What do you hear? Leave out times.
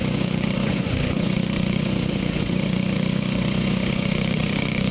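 Racing kart's small engine running hard at lap speed, heard onboard, a steady loud drone with a few brief dips in level.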